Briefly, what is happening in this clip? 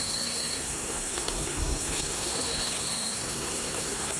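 Insects chirring steadily in a high hiss.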